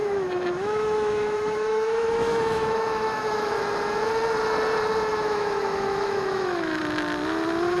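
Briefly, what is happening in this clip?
Coptergeist CGX250 mini quadcopter's brushless motors and propellers whining, picked up by its onboard camera: a steady pitched tone with overtones.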